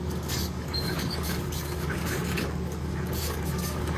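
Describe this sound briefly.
Diesel engine of a Hitachi Zaxis 210K hydraulic excavator running steadily at idle, a low even drone.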